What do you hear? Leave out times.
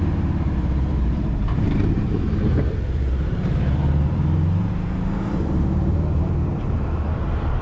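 Wind rushing over the microphone of a camera on a moving bicycle.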